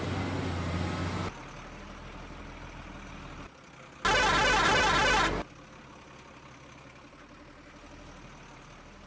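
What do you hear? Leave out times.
Truck engine running steadily, with three loud horn blasts.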